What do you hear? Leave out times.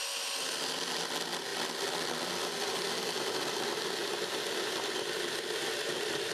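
Saker 20-volt mini cordless electric chainsaw starting up and cutting through a log of African sumac, a very hard wood.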